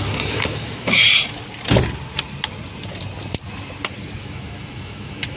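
Honda car door pulled shut from inside, closing with one loud thump about one and a half seconds in, over a steady low hum that drops away soon after; a few light clicks follow.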